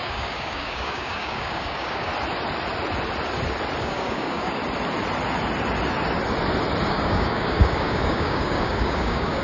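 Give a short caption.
Small surf breaking and washing up a sand beach and around a wooden jetty: a steady rush of waves that slowly grows louder.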